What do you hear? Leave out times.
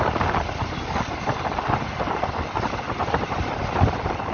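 Motorcycle running on the move, with road noise and wind on the microphone.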